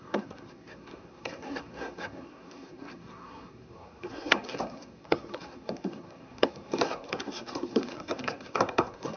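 Hands fumbling a cable plug against the plastic back of a television: scattered rubbing, scraping and light clicks, busier in the second half.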